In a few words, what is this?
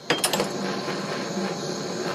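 ticking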